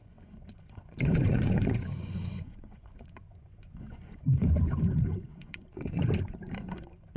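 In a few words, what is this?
diver bubbles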